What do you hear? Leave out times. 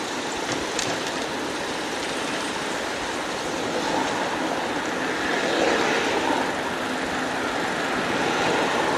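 Steady city street traffic noise heard while riding a bicycle.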